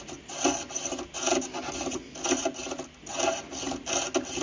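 Soldering iron tip scraping and rubbing along molten solder and tinned copper wire on a circuit board, in a run of short irregular strokes, while heating a row of joints to free a through-hole Ethernet connector.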